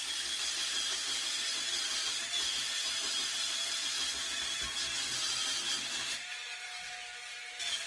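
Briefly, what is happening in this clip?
Cordless electric spin brush with a flat brush head, its small motor whirring.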